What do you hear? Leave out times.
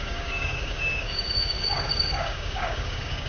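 A small motorcycle running at low speed with a steady low rumble.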